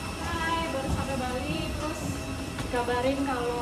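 Steady low rumble of aircraft and airport ground noise at an open airliner door, with voices talking over it.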